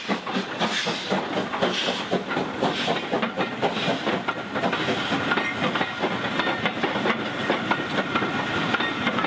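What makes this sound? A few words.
steam locomotive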